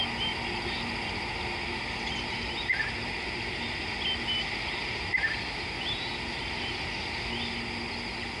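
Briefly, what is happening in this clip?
Wild birds calling in the bush: scattered short high chirps.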